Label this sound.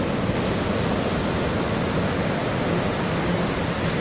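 helicopter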